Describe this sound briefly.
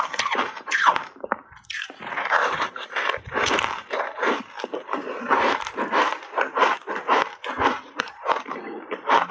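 Close-miked crunching and chewing of a refrozen ice bar coated in matcha powder.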